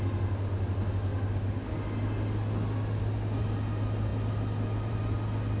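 Steady low machine hum with an even hiss beneath it.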